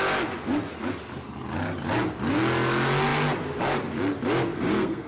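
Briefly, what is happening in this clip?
Monster truck engine revving hard in repeated rising and falling bursts.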